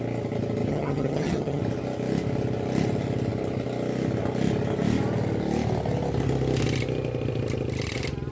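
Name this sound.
motorcycle engine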